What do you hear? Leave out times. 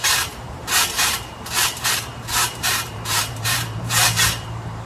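Trampoline being bounced on.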